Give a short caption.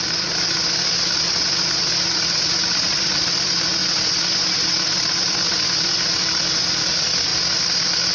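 Band sawmill running, its blade cutting lengthwise through a trembesi (rain tree) log: a loud, steady high-pitched whine over the machine's hum.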